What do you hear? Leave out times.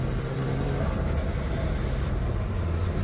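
Turbocharged air-cooled VW Beetle engine accelerating hard.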